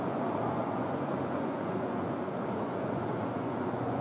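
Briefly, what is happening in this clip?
Steady background noise: an even rushing sound over a low hum, unchanging throughout.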